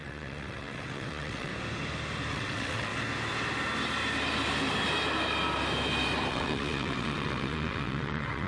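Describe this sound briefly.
Passenger train passing over a level crossing.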